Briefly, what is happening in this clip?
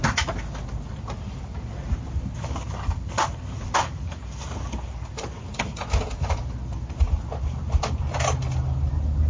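Scattered sharp clicks and snaps from toy dart guns being handled and fired, some single and some in quick clusters.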